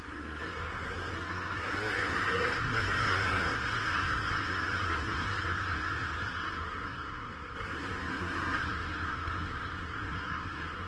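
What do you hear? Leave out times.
Yamaha YZ250 two-stroke dirt bike engine revving hard under way, its pitch climbing in repeated rises as it pulls through the gears. Wind rushes over the microphone.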